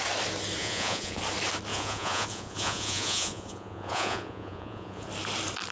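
Hands squeezing and kneading damp charcoal-and-sand mix in a plastic tub: a run of wet, gritty squishes and crunches about a second apart. Near the end, crumbling handfuls with small stones drop back in with a couple of sharp clicks.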